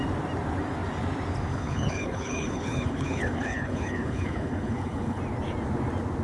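Swan cygnets peeping: a run of short, high chirps starting about one and a half seconds in and lasting a couple of seconds, over a steady low rushing noise.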